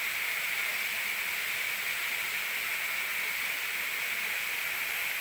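Steady rushing of a fast-flowing river, an unbroken hiss of water.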